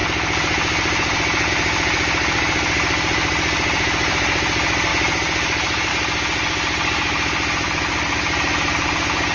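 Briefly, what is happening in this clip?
Stationary engine driving a band sawmill, running steadily at a constant speed with a fast, even low pulse.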